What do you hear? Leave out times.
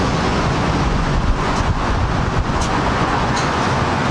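Road traffic noise: passing vehicles and steady engine hum.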